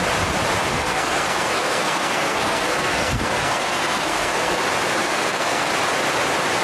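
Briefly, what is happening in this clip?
A tall waterfall's steady rush of falling water: a dense, even hiss with a low, uneven rumble underneath.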